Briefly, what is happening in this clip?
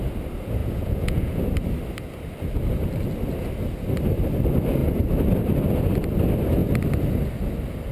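Wind buffeting the microphone of a bike-mounted camera while riding, a heavy low rumble that swells and eases, with scattered sharp clicks.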